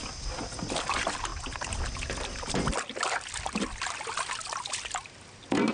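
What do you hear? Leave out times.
Water sloshing and splashing in a large aluminium pot as raw goat legs are washed in it by hand.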